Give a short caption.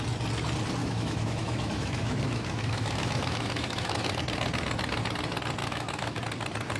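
Bizzarrini sports racer's V8 engine idling with a steady low beat as the car rolls slowly forward.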